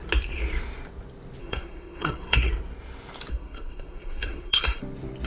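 Metal spoon clinking against a ceramic bowl and scooping rice, with chewing between the clicks. One sharp, ringing clink comes near the end.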